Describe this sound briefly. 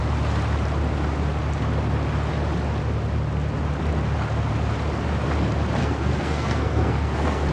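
Wind buffeting the microphone over the wash of the sea against shore rocks.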